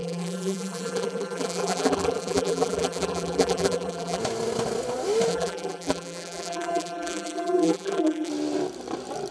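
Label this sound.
motorcycle engine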